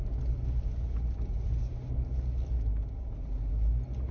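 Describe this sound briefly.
Jeep Wrangler Rubicon driving on a rough dirt trail.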